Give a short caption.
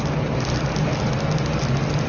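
A thick Miyazaki A5 wagyu steak sizzling as it sears on a hot teppanyaki griddle, with a steady frying hiss and many small crackles from the rendering fat over a low steady hum.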